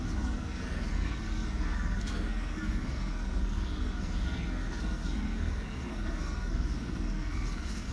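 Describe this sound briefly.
A steady low rumble with a faint even hiss above it and no distinct events.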